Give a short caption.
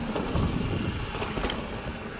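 Ibis Ripmo AF mountain bike riding along a dirt singletrack: steady tyre and wind noise on the microphone, with frequent sharp knocks and rattles from the bike over bumps.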